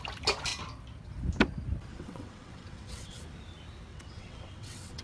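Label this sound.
water splashing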